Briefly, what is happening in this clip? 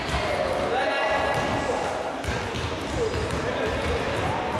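Indoor basketball game: sneakers squeaking on a wooden court, the ball bouncing, and players' indistinct calls echoing in a large gym.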